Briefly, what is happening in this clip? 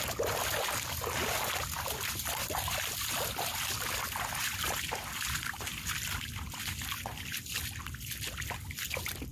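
Footsteps splashing and squelching through shallow water and mud on a waterlogged path, with the water sloshing at each step.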